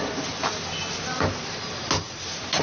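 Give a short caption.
Butcher's cleaver chopping beef on a round wooden log chopping block.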